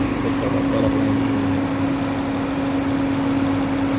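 Mazda 2 Skyactiv petrol four-cylinder engine running steadily at idle with the air conditioning on, heard at the open engine bay as an even hum with one constant tone.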